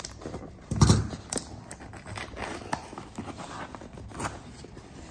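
Scissors cutting through the seal on a cardboard camera box, then the box's end flap being pulled open: scattered clicks, scrapes and papery tearing, the sharpest snap about a second in.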